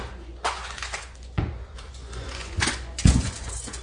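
Chef's knife cutting through a green bell pepper and knocking on a plastic cutting board: about six sharp, uneven knocks, the loudest near the end.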